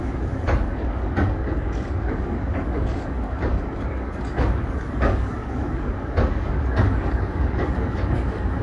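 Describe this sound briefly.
Wooden passenger carriage of the Hythe Pier Railway's electric third-rail train, heard from inside while it runs along the pier. A steady low rumble from the wheels on the track, with irregular sharp clicks and knocks from the wheels and the rattling wooden body.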